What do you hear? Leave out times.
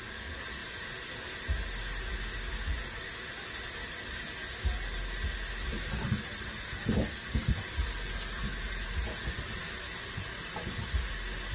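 Kitchen tap running steadily into a stainless steel sink as raw chicken wings are rinsed under it by hand, with a few light knocks.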